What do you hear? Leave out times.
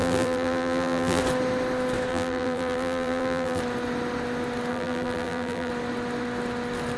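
Electric motor and propeller of a PopWing flying wing in flight, heard from its onboard camera.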